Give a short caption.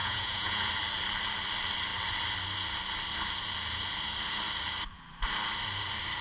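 Petrol pressure washer with a Honda GX390 engine, heard running just after starting.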